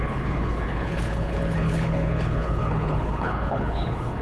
Ciaotou - Beverage stores
in the Beverage stores, Traffic Noise, Sony ECM-MS907, Sony Hi-MD MZ-RH1
橋頭區 (Ciaotou), 高雄市 (Kaohsiung City), 中華民國, 29 March 2012